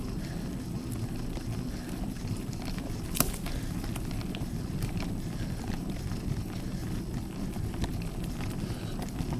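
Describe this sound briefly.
Mountain bike being ridden over a dirt and gravel trail: a steady low rumble of wind and tyre vibration on the camera microphone. Scattered sharp clicks and rattles from the bike and the gravel break through it.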